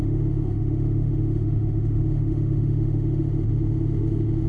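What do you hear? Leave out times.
Honda ST1300 Pan European's V4 engine running at a steady cruise, mixed with wind and road noise as heard from the rider's position.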